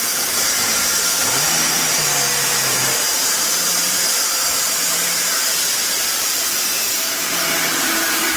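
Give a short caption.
Horizontal band sawmill running, its band blade cutting lengthwise through a log with a steady hissing whine over the hum of the drive.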